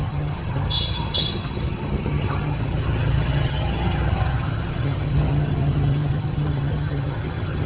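Street traffic with a motor vehicle engine passing close by, swelling to its loudest about three and a half seconds in and then fading. Two brief high-pitched tones sound about half a second in.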